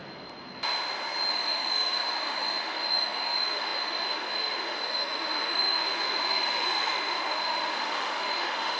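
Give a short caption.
Boeing 747-400 jet engines passing close by, a loud rush with a whine that falls steadily in pitch.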